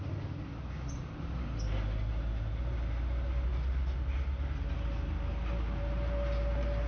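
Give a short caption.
Steady low rumble of a large running vehicle.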